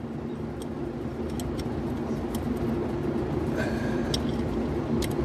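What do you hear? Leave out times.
Light metallic clinks and taps of hand tools and fittings as a hose clamp is worked in a diesel engine bay, over a steady mechanical hum.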